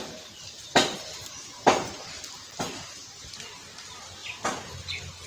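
Footsteps crunching on dry leaf litter on a forest floor, about one step a second. Two short faint bird chirps come near the end.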